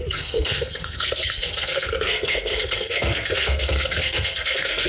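Wire whisk beating a gram-flour (besan) batter in a bowl by hand, in fast, even strokes.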